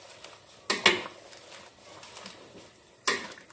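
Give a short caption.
Metal spatula clanking against the side of a large aluminium wok while turning a heap of leaves in coconut milk.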